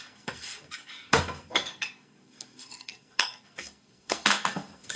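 Tableware and packaging handled and set down on a kitchen table: a string of sharp clinks and knocks, the loudest about a second in.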